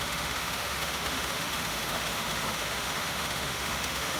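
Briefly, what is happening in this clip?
Engine of the construction machinery working a vacuum lifter, running steadily at a low idle.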